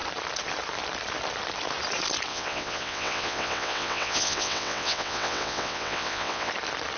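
Steady heavy rain falling, an even hiss, with a couple of short rustling bursts about one and a half and four seconds in.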